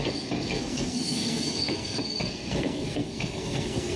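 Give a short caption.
Meitetsu 6500 series electric train running into the station, its wheels clicking over rail joints.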